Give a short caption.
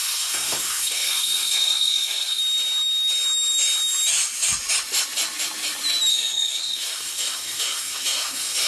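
Large 1956 Polish school model steam engine running on compressed air.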